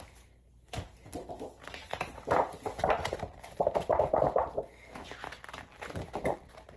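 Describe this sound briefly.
Cardboard album sleeve being handled and opened close to the microphone.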